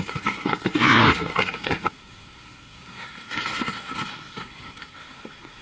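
Horses' hooves and men's running footsteps scuffing on dry dirt, a quick run of knocks and thuds with one loud short rush of noise about a second in. After that the steps fade to a few fainter scuffs.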